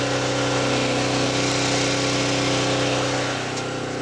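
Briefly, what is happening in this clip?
Portable generator engine running steadily, a very noisy constant hum.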